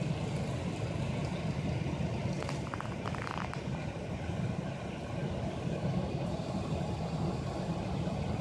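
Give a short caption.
Steady low rumble of a slow-moving car's engine and tyres heard from inside the cabin.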